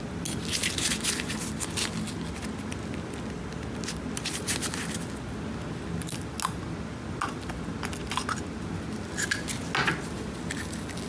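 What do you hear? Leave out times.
Scattered light clicks, taps and rustles of small parts being handled while a VW fuel pump is taken apart, with about a dozen sharp clicks standing out. A faint steady hum runs underneath.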